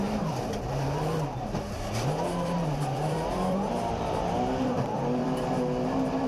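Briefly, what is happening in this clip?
Volvo 240 rally car's engine at full attack, heard from inside the cabin, revving up and dropping back repeatedly as the driver works the throttle and gears.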